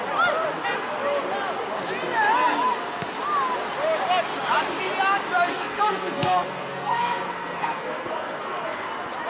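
Distant, overlapping shouts and calls from footballers and spectators across an open-air pitch, many short calls with no single clear speaker, and a sharp knock past the middle.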